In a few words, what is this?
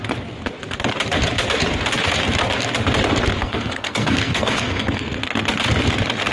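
firecrackers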